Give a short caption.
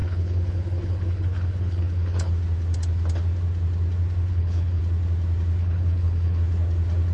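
Steady low drone of a car's engine and road noise heard from inside the cabin while driving, with a few faint ticks.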